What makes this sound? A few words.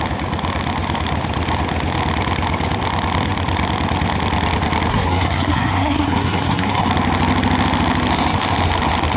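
motorcycle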